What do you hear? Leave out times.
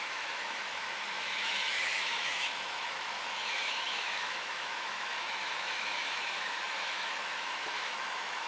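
Construction heat gun blowing steadily, heating an LED bulb's LED board to melt its solder.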